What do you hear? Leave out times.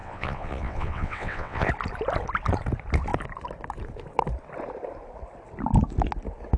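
Water sloshing and gurgling against a camera bobbing half-submerged at the surface. It sounds muffled.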